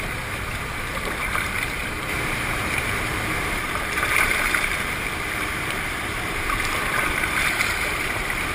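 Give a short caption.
Kayak paddling on a river.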